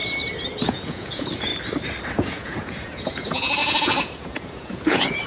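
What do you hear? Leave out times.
Zwartbles lambs bleating.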